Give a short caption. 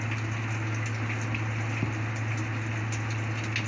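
Steady rain falling.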